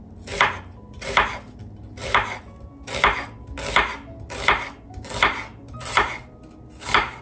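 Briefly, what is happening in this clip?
A santoku-style chef's knife slicing half an onion on a hard cutting board: each cut ends in a sharp knock of the blade on the board.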